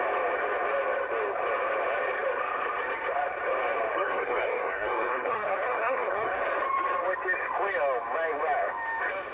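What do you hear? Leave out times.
Uniden HR2510 10-meter radio's speaker carrying a steady jumble of overlapping, hard-to-make-out voices from distant stations, thin and telephone-like in tone.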